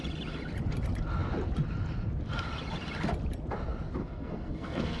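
A boat's engine rumbling, with wind on the microphone. Over it, a Shimano Stella spinning reel is cranked in spurts, giving a faint whine that comes and goes and a few sharp clicks, as a hooked fish is reeled in.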